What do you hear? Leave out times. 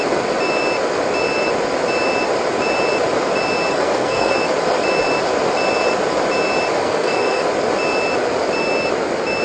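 Delta Speed XS model delta wing in flight, heard from its onboard camera: a steady rush of airflow and motor noise.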